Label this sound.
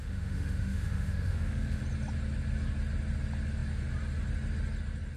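engine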